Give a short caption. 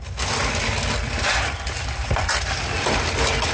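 Plastic mulch bag rustling and crinkling as gloved hands scoop and spread mulch, with scattered clicks.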